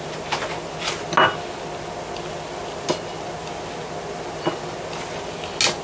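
A handful of light knocks and clicks from a sashimi knife against a wooden cutting board and a porcelain plate as slices of raw conger eel are cut and laid on the plate. The sharpest click, a little under one and a half seconds in, rings briefly, and another comes near the end.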